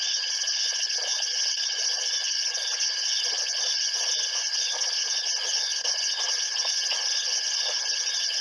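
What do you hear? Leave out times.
Steady night chorus of trilling insects, several pitches layered and one of them pulsing rapidly.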